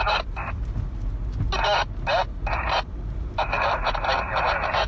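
Low, steady rumble of a vehicle driving slowly on a gravel road, heard from inside the cab. Over it come intermittent thin, tinny voice-like bursts, as if from a small speaker or radio, the longest lasting over a second near the end.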